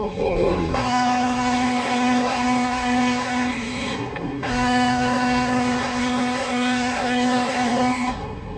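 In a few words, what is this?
air horn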